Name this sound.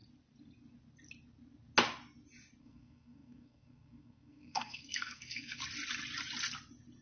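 water pouring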